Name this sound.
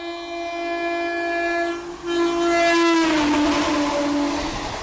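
train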